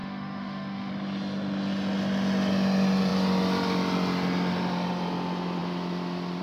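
Outboard motor of a passing boat: a steady engine note grows louder to a peak about three seconds in, then fades as its pitch drops slightly.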